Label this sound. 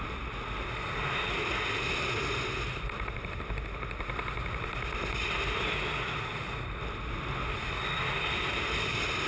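wind noise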